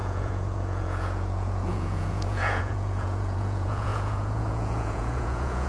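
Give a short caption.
Motorcycle engines running steadily at low revs, close to idle, with an even, unchanging low-pitched note.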